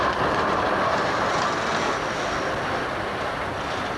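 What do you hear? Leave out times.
Amsterdam street trams running on street track, passing close: the rumble and rattle of wheels on rail.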